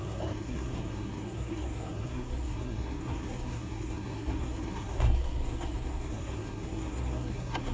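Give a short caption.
Steady low hum of a lit gas stove burner as a bajra roti is roasted straight over its flame, with scattered light clicks of metal tongs and a knife against the roti and the burner grate.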